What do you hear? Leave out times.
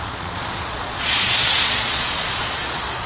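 A steam tank locomotive venting steam.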